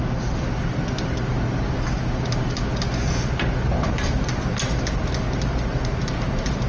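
Steady low mechanical hum with scattered faint clicks.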